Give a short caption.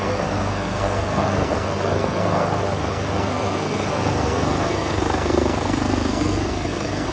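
Leonardo AW139 twin-turbine helicopter flying overhead.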